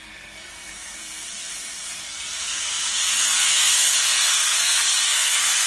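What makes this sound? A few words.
steam locomotive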